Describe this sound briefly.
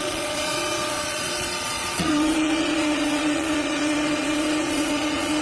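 Vertical hydraulic baler's electric pump motor running with a steady hum.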